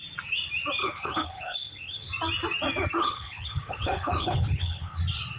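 Chickens clucking amid a run of quick, high, falling chirps that goes on throughout, with a low rumble underneath.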